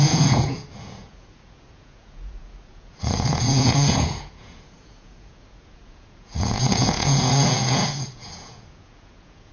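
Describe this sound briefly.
A person snoring loud and regularly in sleep.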